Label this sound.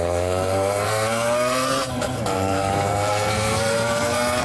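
engine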